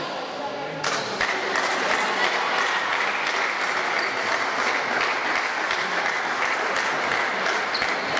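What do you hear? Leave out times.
A basketball bouncing on the court in a large echoing sports hall, with players' voices.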